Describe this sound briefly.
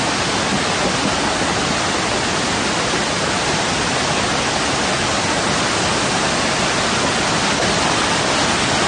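Muddy floodwater rushing through a street in a steady, continuous noise like a torrent, growing gradually louder.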